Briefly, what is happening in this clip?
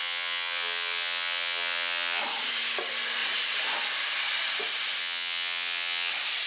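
Steam hissing loudly and steadily from the standing German class 01.10 express steam locomotive 01 1075, with two brief dips in loudness.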